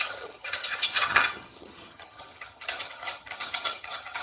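Small metal clicking and rattling as nuts and washers are screwed by hand onto the threaded studs of a sewing machine table's metal mounting plate.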